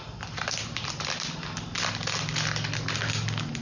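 Plastic wrapper of a Goriorio biscuit-sandwich packet crinkling and crackling as it is pulled and torn open by hand, in a run of short, irregular crackles.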